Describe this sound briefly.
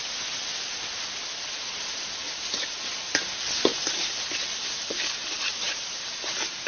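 Pork frying in a wok, a steady sizzle that slowly dies down, with a wooden spatula stirring and scraping against the metal pan in short irregular clicks.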